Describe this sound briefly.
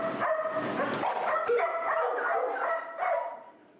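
Crated dogs barking loudly in rapid, overlapping volleys.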